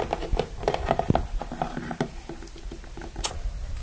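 Plastic toy animal figurines tapped and hopped along a hard tabletop: a quick, irregular patter of small clicks, thinning out after about two seconds, with one sharper click near the end.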